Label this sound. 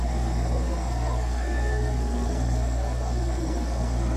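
machine hum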